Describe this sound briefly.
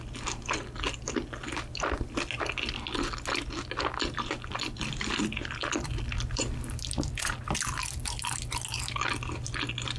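Close-miked eating of crispy fried boneless chicken: crunchy bites and chewing.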